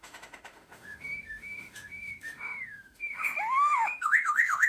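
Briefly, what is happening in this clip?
Caged songbird singing loud whistled phrases.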